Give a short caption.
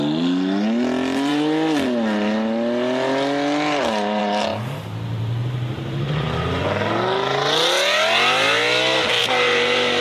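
Modified BMW M cars revving and accelerating hard in a run of short clips, the engine pitch climbing and dropping through gear changes. In the last part, a BMW E30's engine revs bounce up and down in quick succession while its rear tyres squeal in a burnout.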